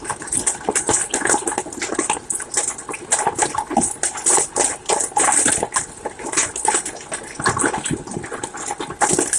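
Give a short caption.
Rain dripping and pattering close to the microphone: a dense, irregular run of small ticks and splashes.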